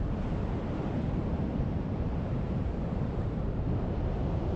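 Heavy ocean surf from a big swell crashing and washing over a rock shelf, a steady rushing wash with wind buffeting the microphone.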